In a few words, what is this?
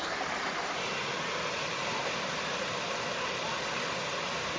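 waterfall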